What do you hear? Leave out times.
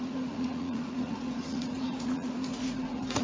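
Tarot cards being handled in the hand.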